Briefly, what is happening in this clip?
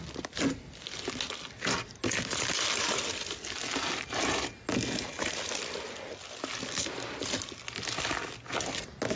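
Hands squeezing, pressing and stretching pink slime packed with white foam chunks, giving irregular crackles and pops with stretches of denser crackling.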